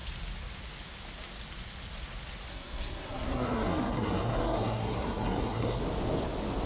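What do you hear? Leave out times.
Steady rain with rolls of thunder.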